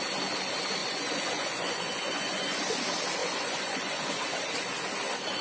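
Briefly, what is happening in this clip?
Small forest stream running steadily over rocks, with a few short high chirps now and then.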